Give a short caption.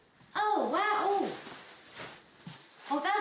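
Plastic wrap crinkling and tearing as a boxed package is unwrapped. Loud high-pitched wordless vocal sounds come over it.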